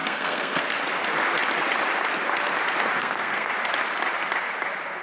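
Audience applauding: many hands clapping, building up over the first couple of seconds and tapering off near the end.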